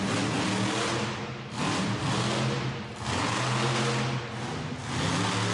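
Monster truck engine revving hard in repeated surges, its note rising and falling, loudest in the second half.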